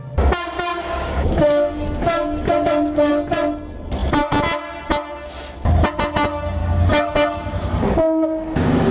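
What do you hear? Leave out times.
British diesel locomotive two-tone air horns played as tunes: many rapid short toots switching between high and low notes.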